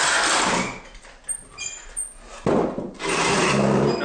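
A wooden 2x4 workbench frame being flipped over onto its legs: wood scraping and knocking against the floor in two loud bursts, one at the start and a sharper one about three seconds in.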